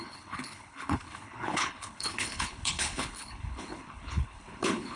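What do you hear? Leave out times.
A beagle chewing and pushing an empty plastic Coke bottle across a tiled floor: irregular crackles and knocks of the plastic, with several sharper clatters among them.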